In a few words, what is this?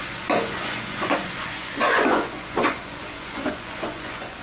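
stirring spoon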